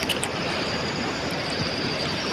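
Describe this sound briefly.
Outdoor ambience: a steady soft hiss under an insect's high, evenly pulsing trill, with a few faint clicks.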